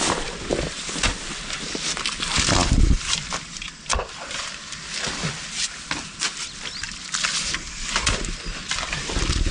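Hand hoes (jembes) chopping into and scraping wet mud and clay, with scattered sharp knocks of the blades, three of them standing out and the loudest about three and a half seconds in.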